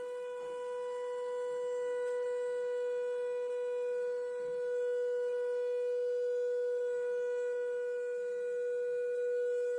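Conch shell (shankh) blown in one long, loud, steady note for a Hindu puja. The note dips in pitch and cuts off abruptly near the end.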